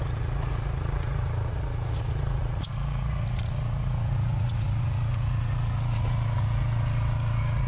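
A small motor runs with a steady low hum, then cuts off abruptly near the end; insects chirr steadily throughout.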